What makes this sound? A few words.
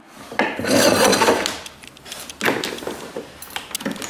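workbench handling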